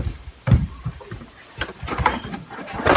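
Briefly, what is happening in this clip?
Scattered knocks, thumps and shuffling as children hurry about and pull on tall riding boots.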